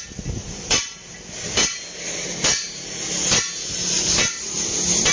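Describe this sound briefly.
Sledgehammer blows on a steel truck leaf-spring leaf on an anvil, some landing on a handled set tool held against the leaf.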